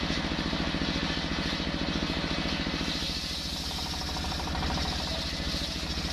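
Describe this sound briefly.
Stationary single-cylinder diesel engine running steadily, driving a belt-driven table circular saw.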